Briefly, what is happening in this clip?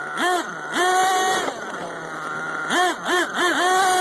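Small two-stroke engine of a gas-powered RC monster truck, heard from on board, revving in quick blips of throttle that rise and fall in pitch, with a couple of longer steady holds.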